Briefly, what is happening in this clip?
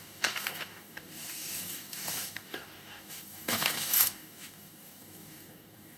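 Hard plastic clicks and knocks as the black plastic side cover of a Titan pole chainsaw is set over the bar and new chain and pressed into place.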